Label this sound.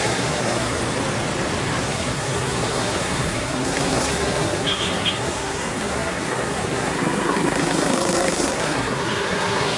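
road traffic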